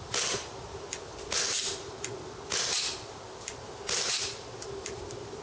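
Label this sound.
airsoft pistol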